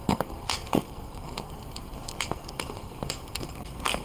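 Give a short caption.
Wood fire crackling in a fire pit, with irregular sharp pops and snaps.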